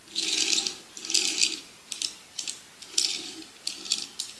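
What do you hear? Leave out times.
Small plastic light-up figure being twisted round by hand on a hard tabletop.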